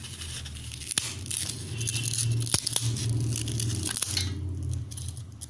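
Crisp fried sabudana (sago) papad being broken apart by hand, crackling, with a few sharp snaps as the brittle pieces crack. A low hum runs underneath.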